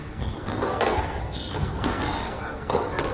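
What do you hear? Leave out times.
A squash rally.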